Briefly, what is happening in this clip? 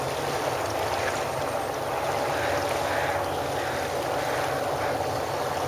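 Steady hum of ship machinery with two held tones, over a constant rush of moving water.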